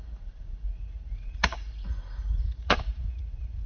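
Hatchet chopping a cherry-wood branch on a stump chopping block: three sharp blows about a second and a quarter apart, the last right at the end.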